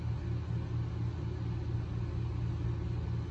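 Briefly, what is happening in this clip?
A steady low rumble with an even hiss above it. It is unchanging throughout, with no distinct events.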